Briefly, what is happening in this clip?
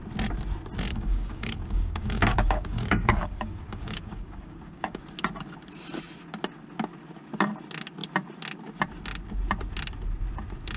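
Hand ratchet and socket clicking in runs with metal clinks as the bolts of a gearbox's concentric slave cylinder are worked, over a low rumble through much of it.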